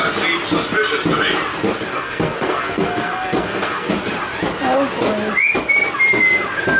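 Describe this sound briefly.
Walking toy robot's motors and feet clicking on a hard floor in a steady, quick run of ticks.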